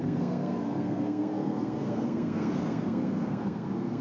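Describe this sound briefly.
BriSCA F1 stock cars racing, several engines running together with their notes rising and falling and overlapping.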